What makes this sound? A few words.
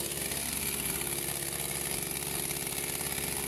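chainsaw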